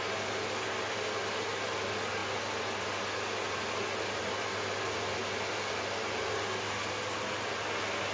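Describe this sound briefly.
Handheld hair dryer with a narrow concentrator nozzle blowing at full speed.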